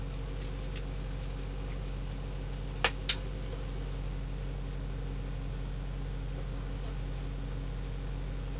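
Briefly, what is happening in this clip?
Steady low hum inside the cabin of a stationary Peugeot 309 rally car.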